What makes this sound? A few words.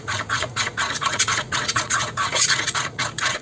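stirring utensil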